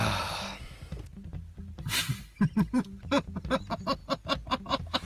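A loud, sudden noisy sound with a falling tone at the start, then from about two and a half seconds in a man laughing hard in rapid short bursts, about four a second.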